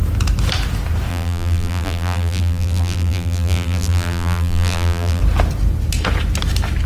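Steady low hum of room tone, with faint scattered rustles and small clicks of someone shifting in their seat and handling their glasses.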